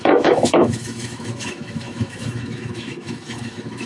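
Three quick hammer knocks on the wooden box's panels, about a quarter second apart, shortly after the start.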